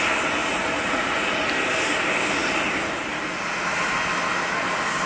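Jet airliner engines running: a steady rush of noise with thin, high, steady whining tones, easing slightly a little past halfway.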